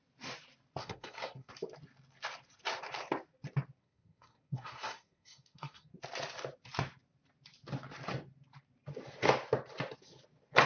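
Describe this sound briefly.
A cardboard hockey card box being torn open and its wrapped card packs rustling and crinkling as they are pulled out and stacked, in many short, irregular bursts.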